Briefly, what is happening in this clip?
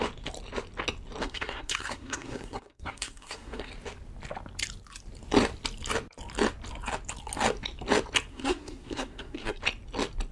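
Close-miked chewing of salmon sushi: a dense run of quick wet clicks and crunchy mouth sounds, broken by a few very short gaps of silence.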